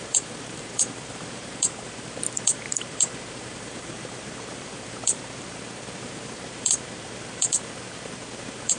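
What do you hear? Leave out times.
Computer mouse clicking: sharp single clicks at irregular intervals.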